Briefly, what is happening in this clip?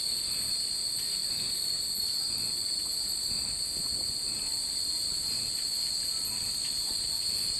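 Cicadas droning in the trees: a steady, high-pitched chorus that holds at one level throughout.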